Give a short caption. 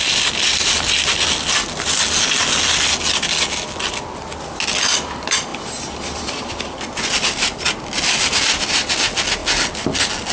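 Kitchen knife slicing a raw apple thinly on a cutting board: a run of crisp cutting strokes with sharp clicks of the blade, pausing briefly now and then.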